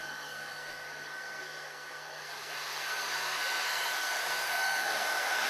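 Raychem CV1981 heat gun blowing: a steady airy hiss with a thin steady whine, growing louder through the second half.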